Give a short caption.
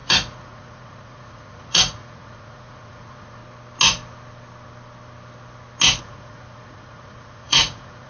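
Coarse-voltage rotary switch on a HeathBuilt EUW-16A voltage reference source clicking through its detents as the knob is stepped down one position at a time.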